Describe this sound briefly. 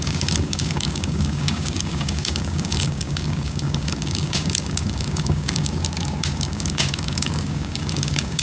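Wood fire crackling in a fireplace: scattered snaps and pops over a low steady hum.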